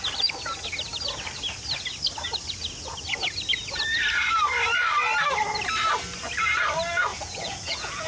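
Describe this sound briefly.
A flock of young Aseel and Erode chickens peeping and cheeping continuously as they feed.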